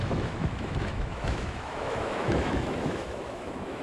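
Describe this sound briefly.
Rushing, splashing water of a shallow creek riffle as a kayak runs through it, mixed with wind buffeting the microphone.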